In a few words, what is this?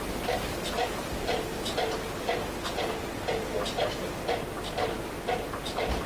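ticking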